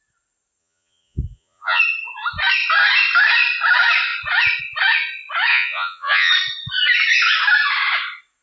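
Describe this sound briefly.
Diademed amazon parrot calling.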